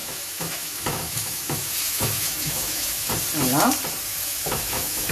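Grated carrot and onion frying in hot oil in a frying pan, sizzling steadily while being stirred, with short scrapes and taps of the utensil against the pan.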